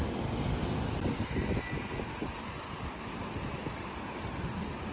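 Street traffic noise with wind buffeting the microphone, a gusty low rumble that eases after about a second.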